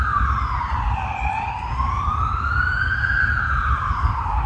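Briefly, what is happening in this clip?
A wailing siren.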